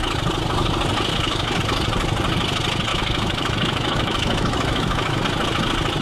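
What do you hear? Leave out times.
Sulzer six-cylinder diesel engine of a Class 25 locomotive working steadily as it hauls the train, heard from a window of one of its coaches.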